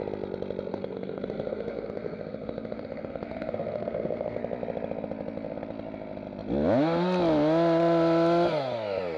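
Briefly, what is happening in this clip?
Holzfforma G366 two-stroke chainsaw cutting into a tree trunk at full throttle, its pitch dipping under the load.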